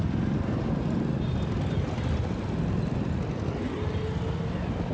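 Steady engine and road noise of a motorbike taxi in motion, heard from the pillion seat as a heavy low rumble. A faint held tone shows for about a second past the middle.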